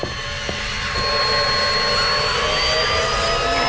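Vacuum cleaner running with a high whine that rises slowly in pitch and grows louder. A few light clicks come in the first second.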